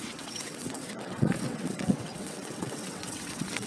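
Footsteps of a person walking on a paved street, picked up by a handheld phone microphone, with a couple of louder knocks about a second and a half and two seconds in.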